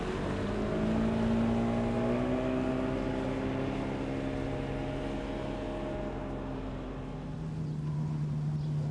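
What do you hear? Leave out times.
Boat outboard motor running at low speed.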